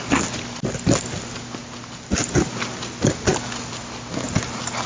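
A rabbit crunching and chewing raw carrot, with a person biting into a raw apple alongside. The crisp crunches come in short clusters about every second, with quieter chewing between them.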